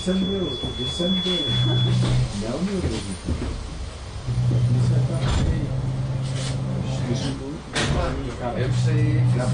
Bakov nad Jizerou train station recorded from a train.
Czech Republic